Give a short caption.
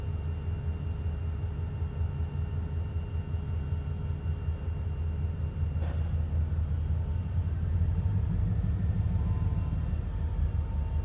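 Norfolk Southern diesel locomotive running with a steady deep rumble as it moves slowly along with covered hoppers.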